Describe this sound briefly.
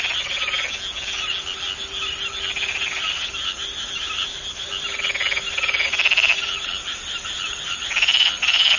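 Frogs calling in a dense chorus: a continuous trilling drone.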